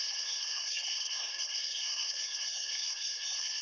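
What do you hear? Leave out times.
Dense, steady night chorus of insects and frogs, with a continuous high chirring and one steady high trill running through it.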